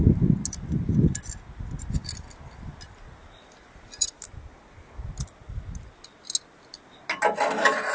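Small metal clinks of a steel bracket, bolts and nuts being handled against a crane boom, over dull low thumps at first. Near the end comes a scrape of metal on metal lasting about a second and a half, as the bracket is slid along the boom's slotted steel channel.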